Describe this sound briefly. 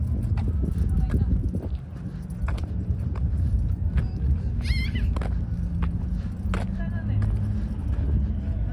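Background voices of people over a steady low rumble.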